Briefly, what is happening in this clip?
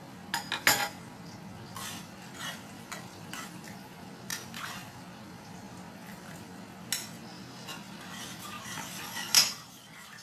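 Wooden spatula and metal spoon clinking and scraping against a frying pan while a sweet-and-sour sauce is stirred. The clinks are scattered.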